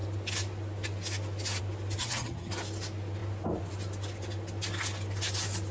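Fibrous skin being peeled and torn off palmyra sprouts by hand: a series of short scratchy rips and rustles, with one stronger bump about three and a half seconds in, over a steady low hum.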